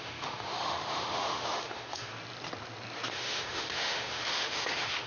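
Hobby knife drawing through foam board along a plastic ruler: two stretches of soft scraping hiss, with a few light clicks in between.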